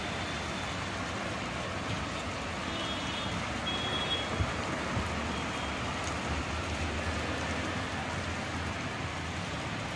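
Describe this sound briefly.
Road traffic driving through a flooded street in heavy monsoon rain: vehicle engines running and tyres sloshing through standing water under a steady wash of rain.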